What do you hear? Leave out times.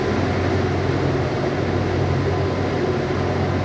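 Airbus A330-300 jet engines at taxi power.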